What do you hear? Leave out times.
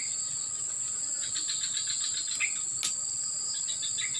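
Steady high-pitched chorus of insects, with stretches of faster pulsing trills and a few sharp clicks.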